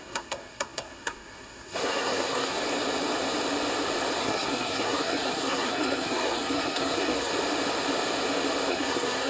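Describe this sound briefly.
A series of sharp, irregular clicks that come faster and faster.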